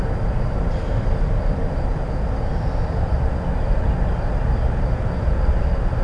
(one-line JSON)
{"title": "Kidricevo, Slovenia - disused factory resonance from outside", "date": "2012-06-18 19:46:00", "description": "this recording is made just a few meters from 'factory resonance 2', but from outside the factory walls.", "latitude": "46.39", "longitude": "15.79", "altitude": "239", "timezone": "Europe/Ljubljana"}